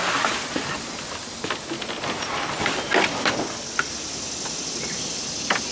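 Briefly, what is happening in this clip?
Cardboard shipping box being opened and unpacked: tape slit, cardboard flaps and styrofoam packing handled, and plastic wrap rustling.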